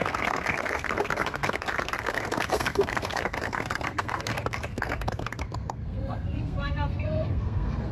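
Audience of parents applauding with dense hand-clapping, which stops fairly abruptly about five and a half seconds in. Voices follow near the end.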